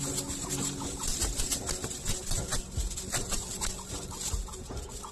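Irregular sharp clicks and crackles of dry wheat stalks and grain being threshed by hand.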